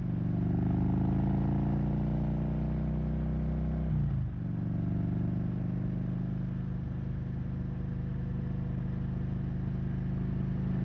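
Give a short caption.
A 2007 Harley-Davidson Road King's 96-cubic-inch V-twin, breathing through Rush Big Louie mufflers, pulls away.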